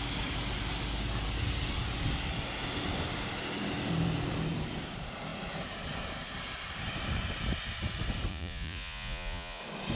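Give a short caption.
Self-serve car wash pressure wand spraying water onto a motorhome: a steady rushing hiss of high-pressure spray.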